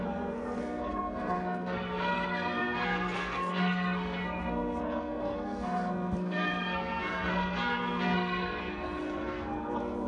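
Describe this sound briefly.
A ring of church bells being rung in changes, half-muffled: each bell's clear open stroke alternates with a dull muffled stroke in a steady, unbroken sequence of strikes.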